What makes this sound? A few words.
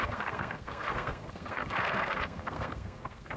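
wind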